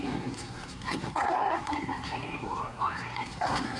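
Small long-haired white dog whining and yapping, with two louder outbursts: a wavering one about a second in and a sharp one near the end.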